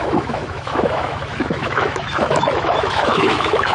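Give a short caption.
Shallow river water splashing and sloshing as a wooden spear is jabbed and stirred into it, over the steady trickle of the flowing stream.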